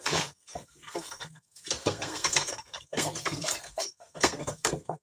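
Irregular metal clattering, rattling and knocks as an angle grinder fitted with a chainsaw bar-and-chain attachment is picked up and handled; the motor is not running. The clatter cuts off suddenly near the end.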